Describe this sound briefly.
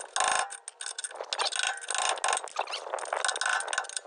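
A flat-blade screwdriver prying at the rusty clip on a parking-brake cable end, in irregular metal-on-metal scrapes and clicks.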